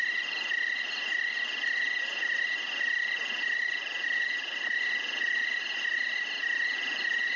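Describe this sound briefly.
Loud, steady insect chirring, a pulsing trill like a chorus of crickets, going on without a break and stopping abruptly.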